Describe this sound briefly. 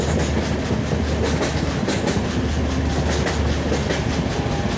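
WAG5A electric locomotive's two-tone horn sounding from a coach behind it.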